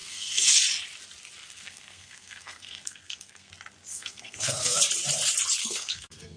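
Dosa batter hissing on a hot pan as it is spread in circles with the bottom of a bowl. The hiss is loudest about half a second in, then falls to a faint sizzle. A second stretch of louder hissing with light knocks comes near the end.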